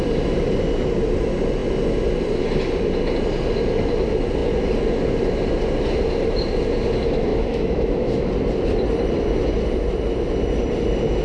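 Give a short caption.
R32 subway car running along the track, heard from inside the car: a steady, loud rumble of wheels on rails with a few faint steady tones above it.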